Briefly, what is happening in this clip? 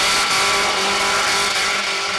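Car engine held at high, steady revs while the rear tyres spin and screech in a burnout, a loud continuous hiss over the engine note.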